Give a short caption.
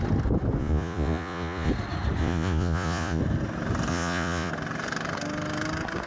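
Rotax Max 125cc two-stroke racing kart engines passing on the circuit, revving up and down so the pitch rises and falls as the karts brake and accelerate through the corners.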